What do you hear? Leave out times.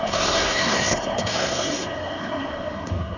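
Abrasive cut-off wheel grinding into a steel piece.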